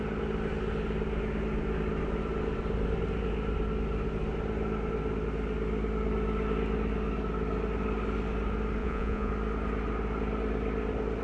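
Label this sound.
traffic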